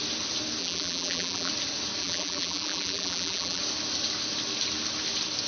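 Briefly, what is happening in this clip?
A steady spray of water hitting the metal lid and front panel of a gas grill, a constant splashing hiss.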